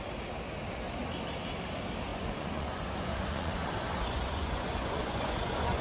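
Steady outdoor ambience: a low rumble mixed with the murmur of a large crowd, growing a little louder toward the end.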